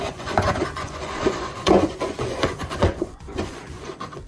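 Clear plastic canopy tapping and rubbing against a balsa fuselage as it is set in place: scattered light clicks and knocks with a rustle, the sharpest about one and a half seconds in.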